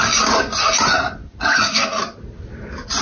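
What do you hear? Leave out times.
Metal spoon stirring and scraping around a stainless steel bowl of hot water, dissolving salt, with small clinks against the metal.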